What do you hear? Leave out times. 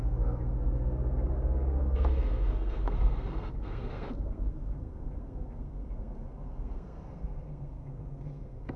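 Car cabin noise while driving through town: a low engine and road rumble that grows louder and eases off as the car speeds up and slows, with faint talk in the background.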